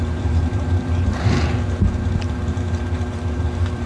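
Drag-racing dragster engines idling in the lanes, a low steady rumble. About one and a half seconds in there is a brief hiss, then a single thump.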